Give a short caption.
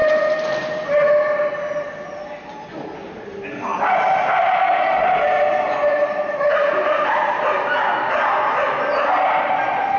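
A dog barking and whining in high-pitched yips almost without pause.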